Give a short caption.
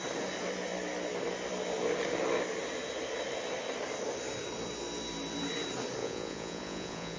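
Dyson V8 cordless stick vacuum running steadily with a high motor whine as its motorized cleaner head is pushed back and forth over carpet and a rug.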